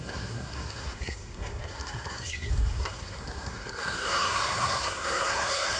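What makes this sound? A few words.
RC crawler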